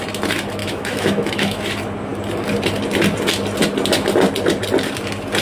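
Knife blade scraping and clicking around the inside wall of a metal cake tin, with the tin shifting on the stone countertop, in irregular small scrapes and taps: the baked cake being loosened from the tin before it is turned out.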